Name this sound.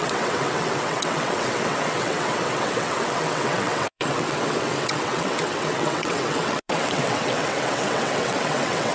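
river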